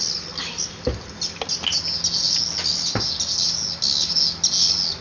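A steady chorus of repeated high chirping calls, with two dull thuds on wooden floorboards about one and three seconds in: footsteps on a wooden deck.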